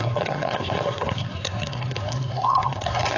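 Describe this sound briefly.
A thin stream of water poured over small tomatoes being rubbed clean by hand, splashing into a plastic basin.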